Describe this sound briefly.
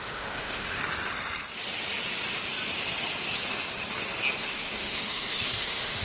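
Steady hiss of outdoor ambience among blossoming pomelo trees.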